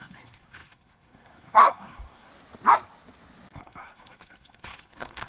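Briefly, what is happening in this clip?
Border collie barking.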